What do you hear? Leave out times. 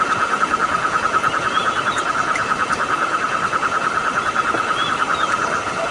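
A chorus of calling animals.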